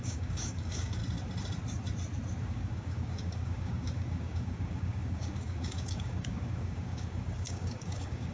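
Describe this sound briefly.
Pen tip scratching across sketchbook paper in short clusters of strokes as lines are drawn, over a steady low hum.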